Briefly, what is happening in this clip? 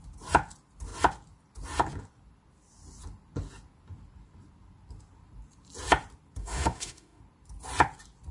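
Chef's knife slicing a raw peeled potato on a thick wooden cutting board, with sharp knocks as the blade strikes the board.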